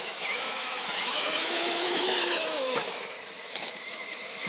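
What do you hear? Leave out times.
Electric motor of a radio-controlled off-road truck whining as it drives over snow and mud, its pitch rising and falling with the throttle, over a steady hiss.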